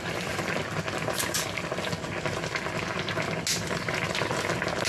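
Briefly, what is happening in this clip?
Black-tea broth boiling hard in a frying pan around poaching chicken cutlets: a steady bubbling, reducing toward a gravy. A few sharp ticks stand out.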